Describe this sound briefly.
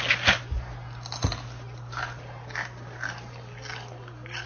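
Potato chips being bitten and chewed, crunching in irregular bursts with short pauses between.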